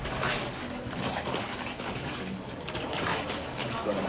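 Stiff butcher paper crinkling and rustling in bursts as a wrapped barbecue order is pulled open by hand, over the steady din of a busy dining room.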